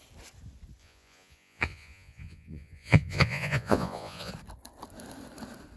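Handling noise from a camera being moved and fitted to a spotting scope: several sharp knocks and clicks over rubbing and a low rumble on the microphone.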